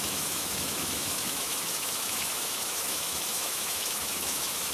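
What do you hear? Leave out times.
Steady rain falling.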